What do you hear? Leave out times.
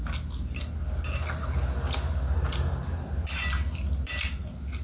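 Metal spoon clinking and scraping against a plate in sharp, irregular clicks, with chewing between them.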